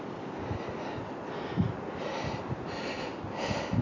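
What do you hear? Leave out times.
A person breathing hard in quick, noisy breaths.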